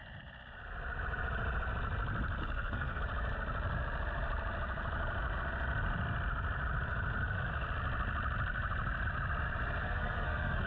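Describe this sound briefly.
Underwater sound of an outrigger boat under way: the boat's engine drones, muffled, through the water, and water rushes past the camera housing as the snorkeler is towed.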